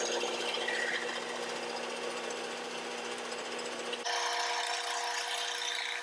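Bandsaw running and cutting through PVC pipe: a steady motor hum under the hiss of the blade. The sound starts abruptly, and its hum changes pitch about four and a half seconds in.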